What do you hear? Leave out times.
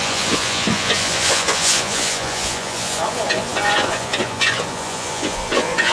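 Stir-frying in a wok: steady sizzling, with many short scrapes and knocks of a metal spatula against the pan.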